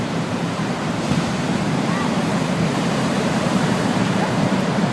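Small waves breaking and washing up on a sandy beach, a steady, even noise.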